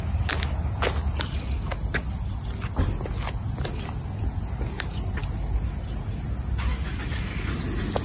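A steady high-pitched chorus of summer insects over a low rumble, with irregular footsteps on a paved road.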